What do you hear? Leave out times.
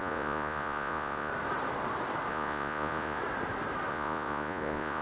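Airflow rushing over the camera microphone of a paraglider in flight: a steady wind rush with faint wavering whistle tones running through it.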